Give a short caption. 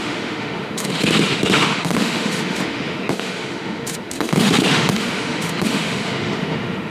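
Fireworks finale barrage.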